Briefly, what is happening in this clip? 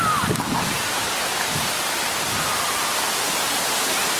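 Steady wind noise on the microphone with faint, distant shouts from players and onlookers on the field.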